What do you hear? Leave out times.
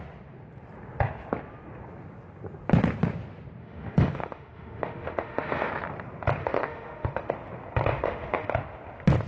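Aerial fireworks display: shells bursting overhead in an irregular run of sharp bangs, dozens over the span, some much louder than the rest.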